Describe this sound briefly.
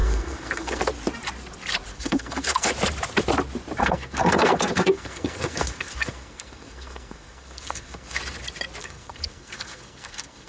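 Trowel scraping and knocking as mortar is scooped from a plastic bucket and worked.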